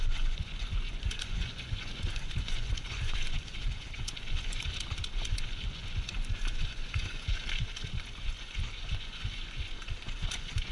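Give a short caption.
A 2013 Giant Reign 2 mountain bike ridden fast down a dirt singletrack, heard from a chest-mounted camera: tyres crunching and hissing over the dirt, the frame and chain rattling over bumps, and wind buffeting the microphone.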